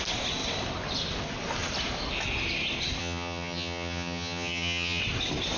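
Street ambience: a steady low background noise with scattered light ticks and two short high-pitched sounds, each about half a second long, at about two and four and a half seconds in.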